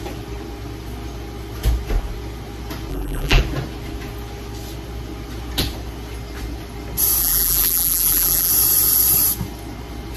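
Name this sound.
water tap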